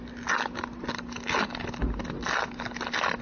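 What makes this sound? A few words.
plastic wrapper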